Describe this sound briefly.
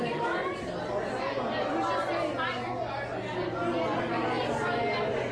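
Crowd chatter: many adults and children talking at once, overlapping throughout, over a steady low hum.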